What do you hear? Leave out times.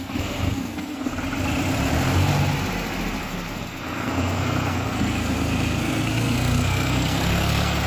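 Ford 3000 tractor's three-cylinder engine running as the tractor is driven.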